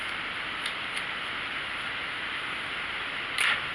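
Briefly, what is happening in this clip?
Steady hiss with a few faint ticks.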